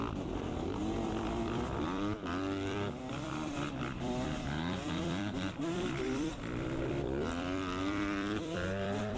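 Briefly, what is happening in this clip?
Dirt bike engine running while being ridden, its revs climbing and dropping over and over.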